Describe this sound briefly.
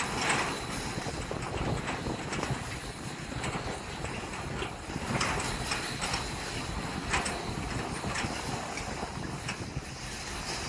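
Car tyres rumbling and crunching over a dry dirt track, with the heavily loaded car trailer behind rattling and knocking over the bumps.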